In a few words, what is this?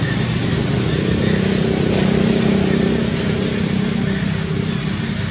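vehicle engine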